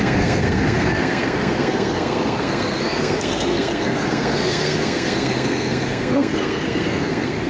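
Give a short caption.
A car-carrier truck passing close.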